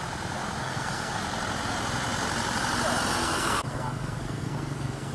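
A broad rushing noise that grows louder for about four seconds and then cuts off abruptly, followed by a steady low hum.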